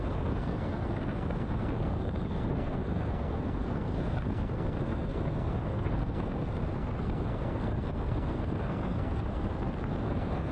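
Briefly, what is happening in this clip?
ÖBB class 4024 Talent electric multiple unit running at about 140 km/h: a steady noise of wheels on the rails and air rushing past, with no change in pace.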